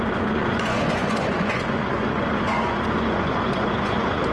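Heavy vehicle engine running steadily with a constant low hum, under a continuous rush of outdoor noise.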